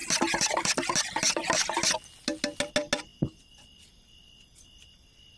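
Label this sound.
frying food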